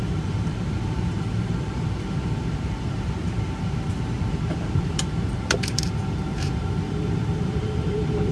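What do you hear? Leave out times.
Cabin noise of a Boeing 777-200 taxiing: a steady low rumble from the engines at taxi power.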